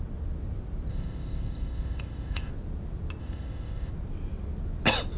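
A person coughing twice near the end, the two coughs a little under a second apart. Before them come a few faint light clinks of a porcelain spoon against a bowl as medicine is spooned up.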